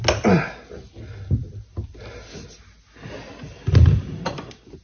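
Scattered knocks and rustling of hands working among plastic dash panels and wiring, with a heavy thump about four seconds in.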